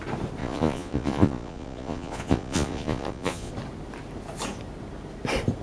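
American shorthair cat pouncing and scrambling on a duvet after a cat-teaser toy: irregular soft thumps and fabric rustles in quick succession.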